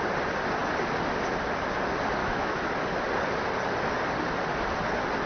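Small river rushing fast over rocks, a steady, even roar of water.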